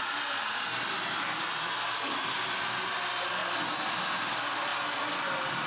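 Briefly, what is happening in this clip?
GMC Tu-Way Cuber running, a pneumatic wire-harp cutting machine, with a steady hiss of compressed air as its cylinders push the block through the wires.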